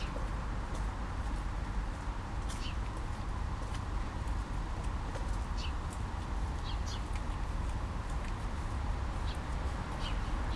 Palacio de Cristal / Invernadero Arganzuela, outside
Recorded at the entrance of this huge greenhouse / botanic garden. A scene involving a big tree, a bunch of interactive birds, some automatic mechanisms from the building, a naughty dog, a static phonographist and the city...
Madrid, Spain, 21 November